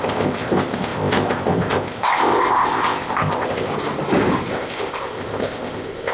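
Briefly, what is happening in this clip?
Ten-pin bowling lanes.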